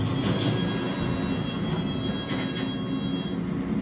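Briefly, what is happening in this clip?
Recorded sound of a London Underground train, played as the dance soundtrack.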